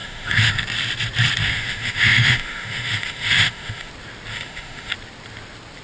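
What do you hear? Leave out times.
Skis running through deep powder snow: a continuous hissing swish that rises and falls with each turn, broken by scattered knocks and bumps.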